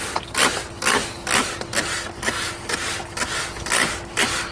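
Hand trigger spray bottle pumped in quick repeated squirts, about two a second, misting chlorinating liquid onto a vinyl seat.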